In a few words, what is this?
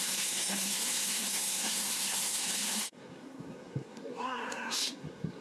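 cat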